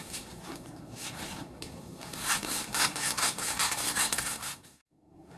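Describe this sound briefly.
A sheet of parchment baking paper crinkling and rustling as it is handled and folded, with many sharp crackles.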